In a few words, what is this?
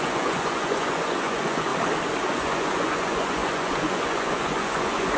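stream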